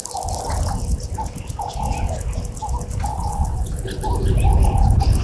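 Wild birds calling in short repeated notes over a fast, even high-pitched pulsing. A low rumble swells about four to five seconds in and is the loudest sound.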